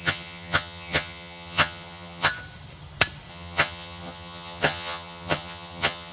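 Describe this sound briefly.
Steady high-pitched insect drone.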